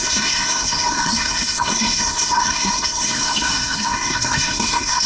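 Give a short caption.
Hot oil sizzling and crackling in a lidded wok as popcorn kernels heat, with a steady hiss and frequent small spits and ticks; the kernels are not popping yet.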